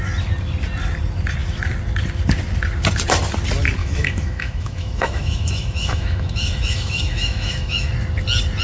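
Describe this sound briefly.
A cricket bat striking the ball: a fainter knock.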